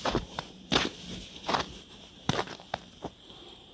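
Footsteps of boots walking through deep fresh snow: about six steps at a walking pace, stopping a little after three seconds in.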